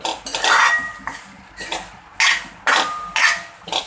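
Steel spoon scraping and clinking against a metal pan while stirring chopped okra: a run of short scrapes and knocks, about two a second, some with a faint metallic ring.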